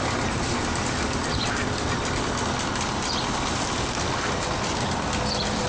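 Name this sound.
bird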